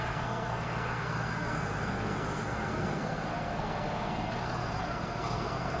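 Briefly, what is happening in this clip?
Wood-Mizer LT35 band sawmill's engine running steadily, with no change in load.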